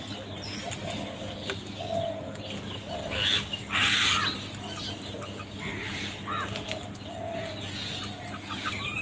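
A flock of house crows feeding on scattered grain, with two loud harsh bursts in quick succession about four seconds in, amid scattered chirps and short calls of other birds.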